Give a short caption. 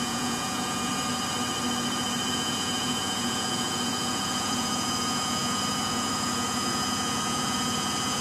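Frigidaire Gallery front-load washer (GLTF1670AS1) in its final spin: a steady, jet-like whine over a rushing hum.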